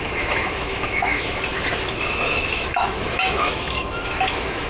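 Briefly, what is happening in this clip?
A person eating barbecue-sauced baby back ribs by hand: chewing and mouth smacks, with a few short sharp clicks scattered through from the rib bones and the plate being handled.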